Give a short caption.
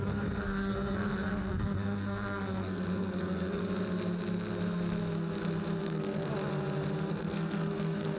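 Electric motors and propellers of a DJI Flame Wheel F330 quadcopter, heard close from its onboard camera.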